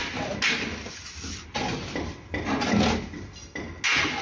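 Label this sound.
trowel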